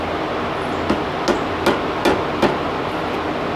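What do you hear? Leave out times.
A mallet tapping on a brake caliper.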